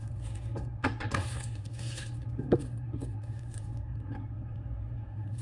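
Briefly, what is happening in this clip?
Dry onion skin crackling and tearing as an onion is peeled by hand, with scattered sharp clicks and taps. A steady low hum runs underneath.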